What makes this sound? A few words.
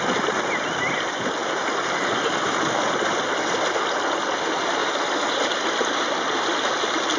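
ambient noise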